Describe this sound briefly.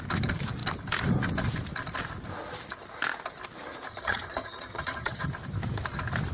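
A hiker carrying a heavy backpack walking on a forest track. Footsteps and the rustle of the pack and straps come through as many small clicks, under repeated low puffs of his breathing close to the microphone.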